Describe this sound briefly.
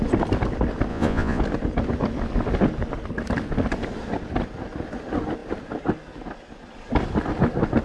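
Mountain bike descending a rough trail: tyres rolling and skidding over rocks and roots, the bike's frame and chain rattling with rapid knocks.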